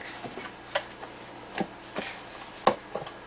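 Plastic baby-wipes tub being handled and knocked about, giving about five short, sharp clicks and knocks, the loudest about two and a half seconds in.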